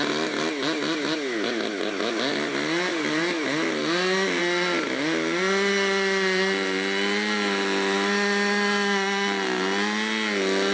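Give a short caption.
Two-stroke chainsaw cutting into the trunk of a standing beech tree to fell it.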